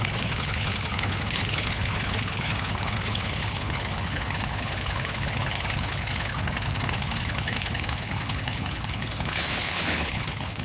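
Large V-twin cruiser motorcycle engine idling steadily.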